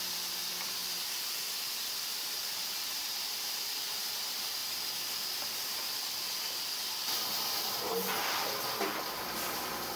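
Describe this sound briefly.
Automatic rice weighing-and-bagging machine running, with a steady hiss of rice grains pouring through the feed into a 4 kg plastic bag.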